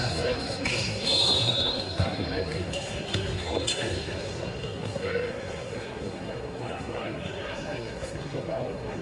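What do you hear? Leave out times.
Basketball game in an echoing gym: a ball bouncing on the hardwood floor and players' voices calling out. A few short, shrill blasts of a referee's whistle stand out.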